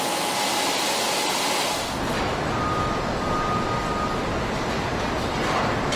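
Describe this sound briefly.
Steady factory machinery noise: an even hiss with a faint steady whine.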